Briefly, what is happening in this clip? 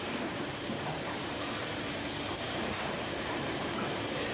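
Packaging machine running in production, with a thermal transfer overprinter on an XY traverse mounted over it: a steady, dense mechanical clatter over a low hum.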